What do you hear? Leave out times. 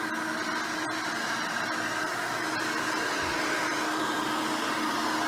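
Hoover Elite 600 upright vacuum cleaner, a 6-amp motor with a nine-blade fan and a dual-row bristle brush roll, running steadily while being pushed over carpet. It makes a constant whine and hum with no change in speed.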